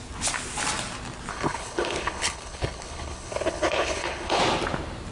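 Handling sounds from unboxing an Apple Magic Keyboard: the keyboard and its cardboard packaging are rustled, tapped and set down in a string of short clicks and scrapes, with one sharp knock about four seconds in as something is put down on the table.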